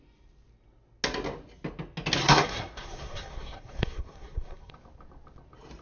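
Cookware clattering: a glass pot lid is taken off and a metal ladle knocks and scrapes against the pots. A few light clicks come first, then a loud stretch of clattering from about one and a half seconds in, with one sharp knock about four seconds in.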